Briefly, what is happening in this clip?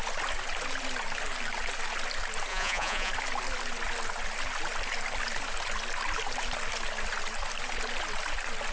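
Steady rushing noise like a flowing stream, with a steady deep hum beneath it; the loudness pulses rapidly and evenly throughout.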